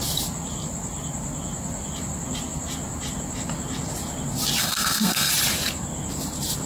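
Sheets of drafting paper rustling and sliding as the pattern paper is turned on the table, about four and a half seconds in, over a faint steady high whine.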